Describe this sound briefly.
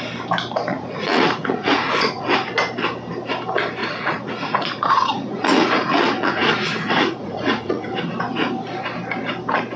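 Close-miked biting and chewing of small lemon meringue cookies: a run of crisp crackles and mouth sounds.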